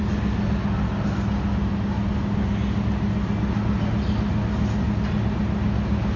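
Diesel locomotive engine running steadily: a loud, even low drone with a constant hum.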